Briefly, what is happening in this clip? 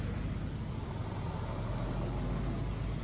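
A motor vehicle's engine running nearby.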